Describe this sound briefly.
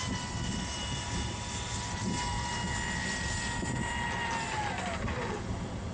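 Electric motor and propeller of a radio-controlled gyrocopter whining at a steady pitch.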